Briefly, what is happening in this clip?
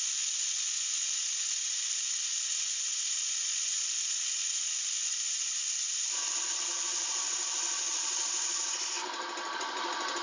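Compressed air hissing steadily out of an air-compressor tank through an opened valve, bleeding the pressure down.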